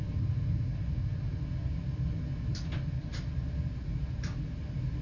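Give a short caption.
Diesel multiple unit standing with its engine running: a steady low rumble, with short sharp clicks at irregular moments throughout.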